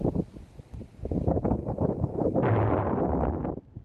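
Wind buffeting a phone's microphone in irregular gusts, with a louder stretch of rushing noise from about two and a half seconds in until shortly before the end.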